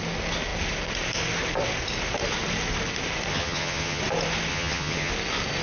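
Soft, steady sizzle of bread halwa cooking in milk in a pan on the gas stove, with a few faint clicks of a small knife slicing almonds against a plate.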